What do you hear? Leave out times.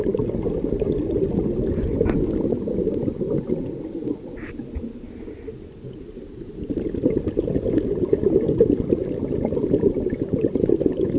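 Underwater breathing of a scuba diver: exhaled bubbles rushing from the regulator, heard through the water. They come in long loud stretches separated by quieter pauses, about four breaths in all.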